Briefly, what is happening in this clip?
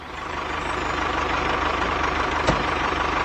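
Tractor engine sound running steadily at idle with a low, even knock.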